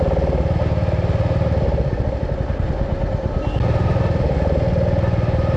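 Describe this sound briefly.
Royal Enfield Meteor 350's single-cylinder engine running under way.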